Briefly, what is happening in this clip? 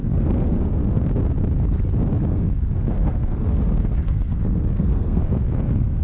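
Wind buffeting the microphone over open water: a loud, steady low rumble.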